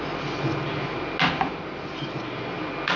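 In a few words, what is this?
rolling pin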